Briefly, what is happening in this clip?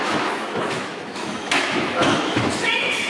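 A squash rally: the ball being struck by rackets and thudding against the court walls, in quick, irregular succession, with voices in the background.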